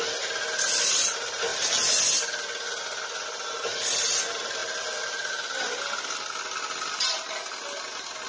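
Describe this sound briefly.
Abrasive cut-off saw cutting metal: its motor running steadily.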